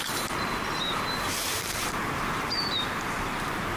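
Steady outdoor background hiss, with a few light clicks in the first half second and a brief rustle about one and a half seconds in, likely from a hand handling a thin, bent tin-can lid.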